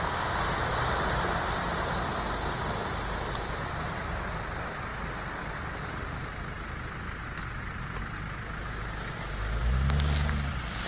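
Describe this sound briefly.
Jeep Wrangler engine running as it drives off across wet, muddy ground, its sound thinning with distance.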